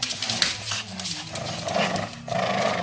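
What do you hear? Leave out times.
Shih Tzu growling in play, a low rumble that goes on almost without a break.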